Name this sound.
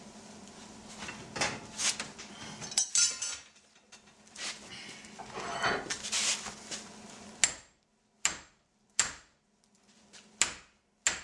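hammer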